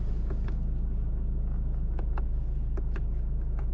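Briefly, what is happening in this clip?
Cabin sound of a Ford Ranger 2.2 four-cylinder turbodiesel pickup driving on a rough dirt road: a steady low rumble from engine and tyres, with many short sharp knocks and rattles from the cabin as it goes over the ruts.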